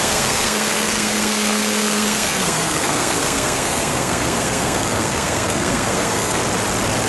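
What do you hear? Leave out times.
Model airplane's motor and propeller running at a steady high pitch under loud wind rush, heard from a camera on board in flight.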